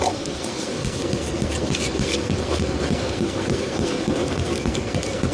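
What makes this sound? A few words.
lighter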